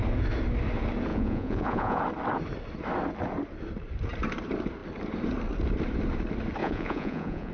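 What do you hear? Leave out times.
Electric mountain bike rolling fast over a dry dirt trail: a steady rumble and crunch of knobby tyres on loose dirt, with sharp knocks and rattles from the bike as it hits rocks and bumps.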